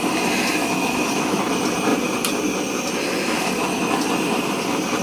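Handheld butane torch burning with a steady hiss as it is played over wet acrylic pour paint to pop air bubbles and bring out the pearl white.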